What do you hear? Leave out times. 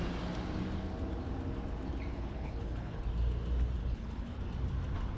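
A motor vehicle's engine running under steady low wind rumble.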